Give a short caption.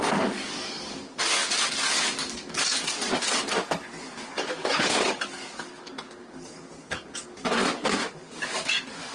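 Tools and packaged items being put into a black plastic Husky Connect toolbox: irregular knocks and clatters of hard plastic, with rustling of packaging in between.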